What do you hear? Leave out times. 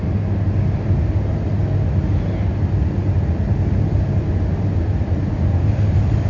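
Schindler 5500 passenger lift car travelling up one floor: a steady low hum and rumble of the car in motion.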